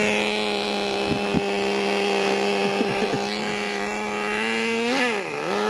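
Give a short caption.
Small two-stroke nitro engine of a radio-controlled truck running steadily.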